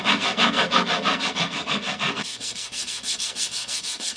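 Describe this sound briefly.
Hand sanding plywood edges.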